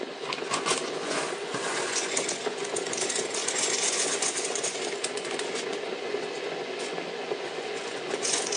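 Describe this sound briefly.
Coffee beans poured into the metal hopper of a Zassenhaus hand coffee grinder, rattling and clicking in scattered bursts over a steady background hum.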